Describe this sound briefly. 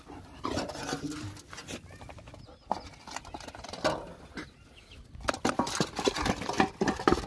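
Hungry dogs and puppies eating and jostling at a metal bowl as food is tipped in from a plastic bucket.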